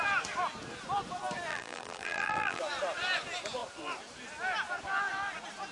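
Several voices shouting and calling out during a football match, in short overlapping shouts, with one longer held call a little after two seconds in.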